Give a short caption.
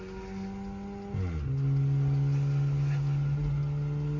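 Volkswagen Jetta's turbocharged engine with a straight-pipe exhaust accelerating hard, heard from inside the cabin.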